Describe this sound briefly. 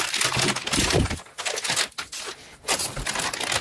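Plastic anti-static bag crinkling and rustling in irregular bursts as a motherboard is handled inside it and slid out, with a couple of dull bumps along the way.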